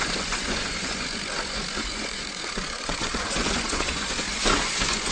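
Giant Reign full-suspension mountain bike rolling along a dirt and rock trail: tyre noise and wind rumbling on the chest-mounted microphone, with scattered knocks and rattles from the bike over bumps. The loudest knock comes near the end.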